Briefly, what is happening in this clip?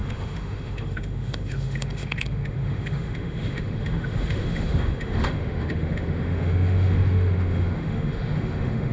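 Steady low rumble of a van's engine and tyres heard from inside the cab while driving through town.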